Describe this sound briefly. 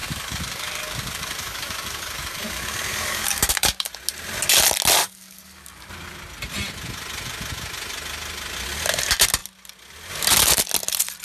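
Car tyre slowly rolling over and crushing objects on concrete, with a series of sharp cracks and snaps of breaking plastic over a steady engine hum.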